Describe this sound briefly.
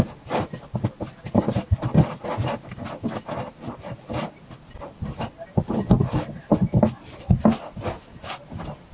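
Hand working sticky pizza dough in a glass bowl.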